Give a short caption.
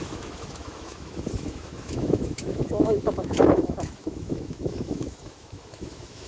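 Outdoor street ambience dominated by wind rumbling on a phone's microphone, rising and falling unevenly.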